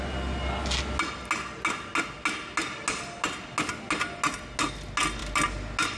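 Steel striking a stick-welded steel block in quick, even knocks, about three a second, each with a short metallic ring, starting about a second in: knocking the slag off the weld beads.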